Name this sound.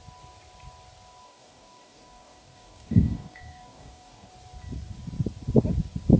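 ringing tones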